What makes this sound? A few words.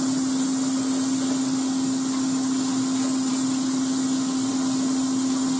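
running water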